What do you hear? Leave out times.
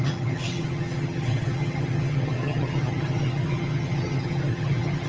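A commercial rotisserie oven and the overhead kitchen exhaust running with a steady low hum and a fainter higher drone, with a few faint clicks.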